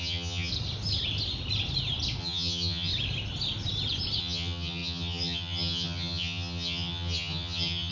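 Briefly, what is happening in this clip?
Dawn chorus: many birds singing at once, a dense, unbroken chatter of high-pitched chirps and trills.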